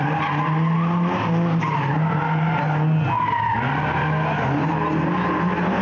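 Autoslalom cars running hard through a cone course: an engine held at high revs, dipping briefly about halfway and then picking up again, with tyres squealing and skidding on asphalt.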